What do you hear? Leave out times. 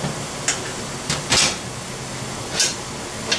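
Thin steel panels of a flat-pack portable fire-pit grill knocking and scraping as they are fitted into their wider-setting slots: several short clanks.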